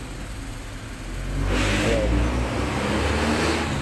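A motor vehicle's engine running and revving up, swelling about one and a half seconds in and staying loud until near the end.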